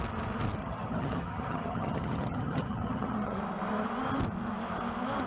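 Walkera TALI H500 hexacopter's rotors humming steadily, the pitch sagging and rising again a few times as the motors pulse to hold position in high wind. Heavy wind buffets the onboard camera's microphone.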